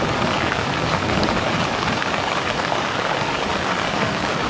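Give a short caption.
Heavy rain pouring down steadily.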